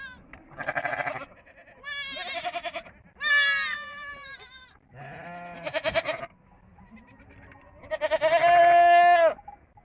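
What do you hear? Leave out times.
Goat kids bleating over and over, with many separate wavering calls one after another.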